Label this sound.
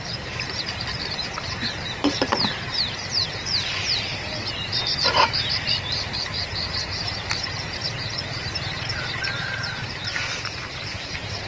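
outdoor ambience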